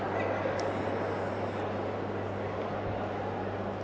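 Steady din of a large, echoing hall: indistinct visitors' voices blurred together, over a constant low hum.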